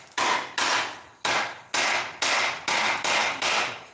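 Repeated sharp knocks on a wooden chair part, about eight blows at roughly two a second, each ringing on briefly in the workshop before the next; they stop just before the end.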